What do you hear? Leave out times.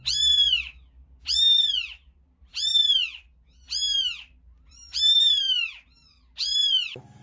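Newborn kittens mewing.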